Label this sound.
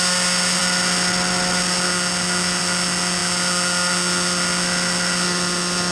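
electric motor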